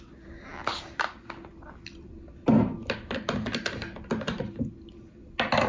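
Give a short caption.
Water poured from a plastic bottle into a drinking glass, among scattered knocks and clicks of the glass and hand on the table and plate, and chewing, over a faint steady hum.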